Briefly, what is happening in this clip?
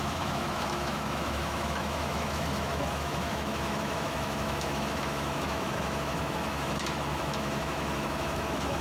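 Truck-mounted concrete mixer pump running steadily with an even engine hum, with two brief sharp ticks well apart.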